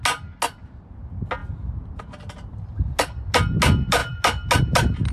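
Claw hammer tapping the handle of a screwdriver to drive the crank-mechanism pin through a Treasure Garden AKZ umbrella's metal pole, with a short metallic ring after each tap. A few spaced taps come first, then a quicker run of about a dozen taps, roughly four a second, in the second half.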